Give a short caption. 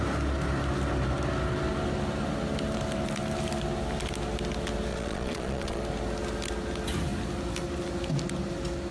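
Chamber vacuum packing machine running with a steady mechanical hum. Scattered clicks and plastic crinkles are heard as the sealed bag is handled.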